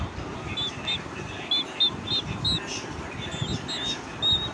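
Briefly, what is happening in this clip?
Domestic chicks peeping: short, high chirps repeated in quick runs, some bending in pitch.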